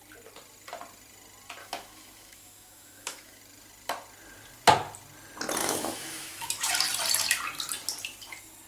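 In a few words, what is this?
water splashing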